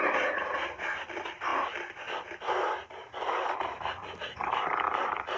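Gorilla calling in a run of rough, breathy calls of varying length, with short breaks between them.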